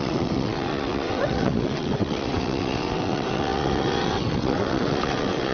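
Motorcycle engine running while riding along a rough dirt track, its pitch rising and falling a little with the throttle.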